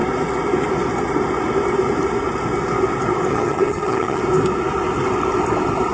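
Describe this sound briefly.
Boat engine heard underwater: a steady, unbroken drone with a constant hum.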